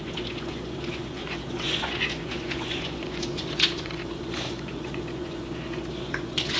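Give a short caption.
A corgi nosing, mouthing and pawing at an egg right at the microphone.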